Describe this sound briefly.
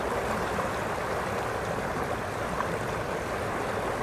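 River water rushing steadily over a shallow riffle.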